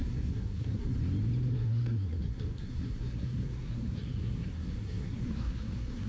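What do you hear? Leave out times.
Bass boat's outboard engine running at idle.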